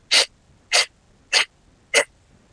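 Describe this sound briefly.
Kapalbhati breathing.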